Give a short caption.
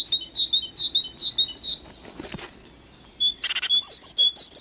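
Songbirds singing in woodland.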